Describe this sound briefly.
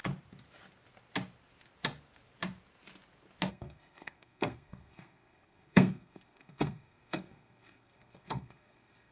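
Fluffy shaving-foam slime being stretched, poked and pressed by fingers, giving sharp little clicks and pops.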